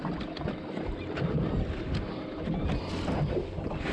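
Wind on the microphone and water lapping against a small boat, with scattered faint clicks as a spinning rod and reel are handled.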